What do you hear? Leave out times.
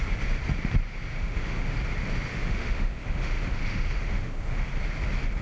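Wind buffeting the microphone on the deck of a catamaran under sail, with the steady rush of sea water past the hulls.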